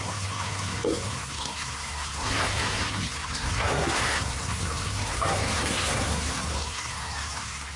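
Water trickling and running, with a few soft swishes and a short pitched blip about a second in; it cuts off suddenly just before the end.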